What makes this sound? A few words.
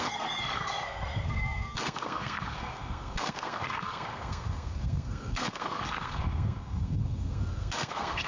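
rifle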